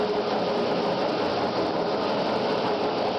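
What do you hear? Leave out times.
Large metal-turning lathe running, turning a large-diameter metal part: a steady machine noise with one constant tone held through it.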